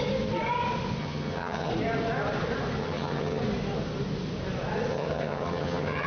Universitätsring, Halle (Saale), Germany - 0x7f
Recorded from my window with a Zoom H2n.
I am trying to work. A child's birthday is held in the yard. City noises all around